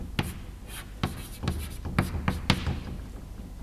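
Chalk writing on a blackboard: a quick run of short strokes and taps that stops about three seconds in.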